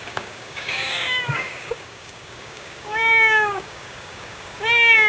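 Tabby cat meowing: two long, drawn-out meows a little over a second apart, each rising then falling in pitch. A shorter, rougher cry comes about a second in.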